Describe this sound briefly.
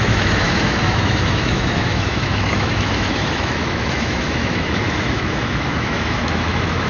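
Steady street noise of road traffic, an even rumble with no single vehicle standing out.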